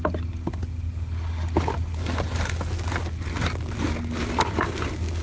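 Dirt and small stones pattering and ticking on the perforated metal screen of a homemade relic sifter, with a few sharp clicks. A steady low hum runs underneath.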